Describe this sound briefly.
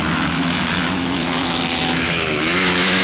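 Several motocross dirt bikes revving hard on the track, their engine pitch rising and falling again and again as they accelerate, shift and back off.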